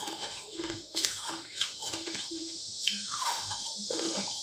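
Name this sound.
water hiss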